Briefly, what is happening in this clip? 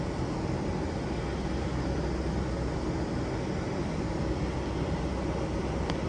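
Steady cabin roar inside a Boeing 757-232 during the climb after takeoff: its Pratt & Whitney PW2037 turbofans at climb power and air rushing past the fuselage, heard from a window seat over the wing.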